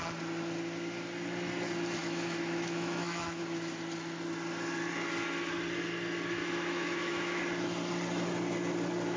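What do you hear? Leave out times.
Electric forage chopper (feed mill) running under load, driven by a 2.2 kW electric motor that is smaller than the usual 4 kW, chopping corn stalks and alfalfa hay.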